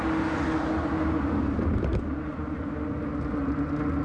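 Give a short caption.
Steady road noise of car traffic on the highway beside a bike path, with a rush of wind and a constant hum underneath whose pitch drops slightly late on.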